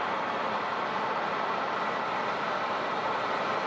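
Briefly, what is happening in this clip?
Airliner engines running steadily: a loud, even rush with a thin high whine.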